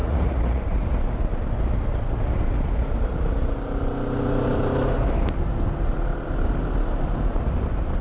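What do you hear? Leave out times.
QJMotor motorcycle engine running under way, heard over a steady rush of road and wind noise.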